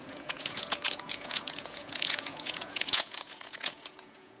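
Printed plastic wrapper being peeled and crinkled off a plastic capsule egg: a dense run of sharp crackles that stops about four seconds in.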